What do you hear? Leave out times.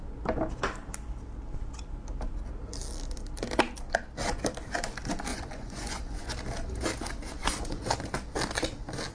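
Close-miked crackling and crinkling of a plastic cola bottle full of frozen cola as it is handled and cut open with scissors.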